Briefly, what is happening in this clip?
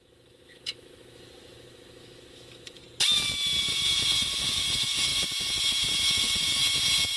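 Pneumatic air ratchet spinning out intake-manifold bolts in runs, with a high steady whine that settles slightly lower as each run starts and cuts off sharply.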